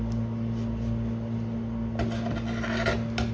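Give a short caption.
Metal spatula scraping across a nonstick double-sided grill pan as flatbreads are slid and turned.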